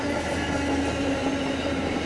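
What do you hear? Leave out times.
Amtrak passenger coaches rolling past close by, wheels running on the rails with an even roar, steady humming tones and a few clicks.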